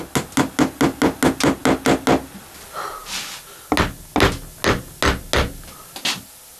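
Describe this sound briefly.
Small hammer tapping dome-headed upholstery nails into the wooden frame of a chair, through the fabric edge.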